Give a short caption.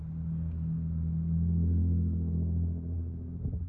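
A motor vehicle's engine droning low and steady.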